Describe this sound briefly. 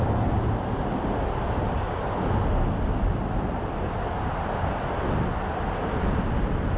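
Heavy truck on the move: a steady rumble of engine and road noise.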